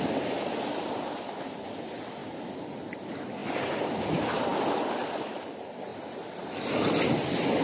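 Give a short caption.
Rough surf breaking and washing over shoreline rocks, a steady rush that swells with each wave.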